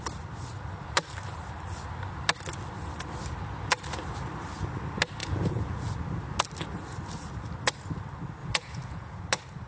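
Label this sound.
axe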